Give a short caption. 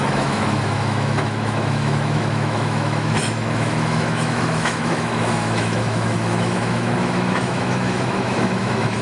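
Small steam train running, heard from a wagon behind the locomotive.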